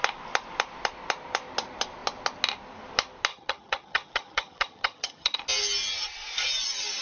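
Hand hammer striking a steel knife blade on a post anvil, about four ringing blows a second. About five and a half seconds in, it cuts to an angle grinder grinding the blade, a steady harsh grinding noise.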